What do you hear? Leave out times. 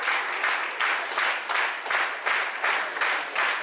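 Audience applauding.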